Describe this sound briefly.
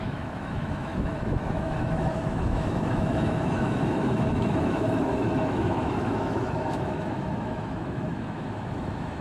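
Blackpool Balloon double-deck tram running past on street track.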